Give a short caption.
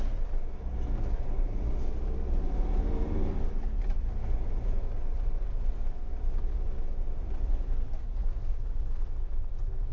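Motorhome driving along a wet road, heard from inside the cab: a steady low rumble of engine and road noise.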